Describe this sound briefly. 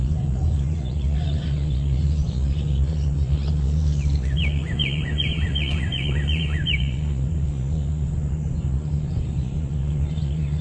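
Steady low outdoor background rumble, with two runs of a small songbird's quick repeated clear whistles, each note sliding down in pitch, about eight notes in each run.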